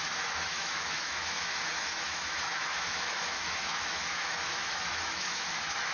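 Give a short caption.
Shower running.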